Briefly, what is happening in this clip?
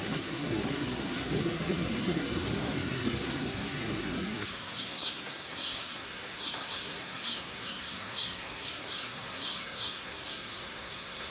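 Rain in a thunderstorm.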